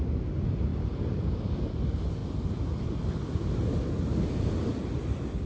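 Small sea waves breaking and washing up a sandy beach, the foam hissing, with wind rumbling on the microphone. The hiss of the surf swells over the second half.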